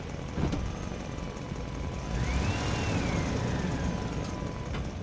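Huina RC excavator's electric motors running as it lifts and swings a bucket of sand, with a sharp knock just after half a second in. Midway, a motor whine rises in pitch and then slowly falls as the boom moves.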